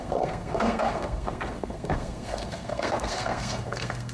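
A few knocks and light scrapes from handling, the sharpest about a second in and more around three seconds in. A faint steady low hum begins near the end.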